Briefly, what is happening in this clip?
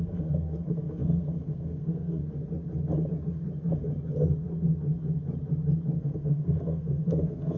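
Electric tram running at low speed: a steady low hum.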